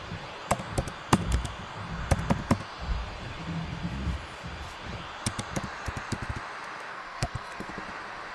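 Keystrokes on a computer keyboard as quiz answers are typed, in two short irregular bursts of clicks, with a low rumble under the first burst.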